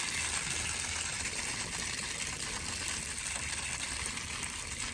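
Garden hose spray nozzle sending a fine spray of water onto freshly repotted bonsai soil, a steady hiss of spray and water landing on the gritty mix.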